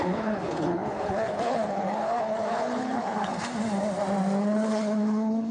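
Rally car engine running hard at speed, its pitch rising and dropping with throttle and gear changes, then holding a steadier, slowly climbing note over the last couple of seconds.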